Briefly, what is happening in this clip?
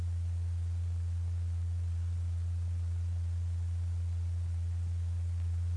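A steady, low sine tone held at one pitch: the vibration signal driving the cymatics experiment, here exciting a molten blob of kaolin.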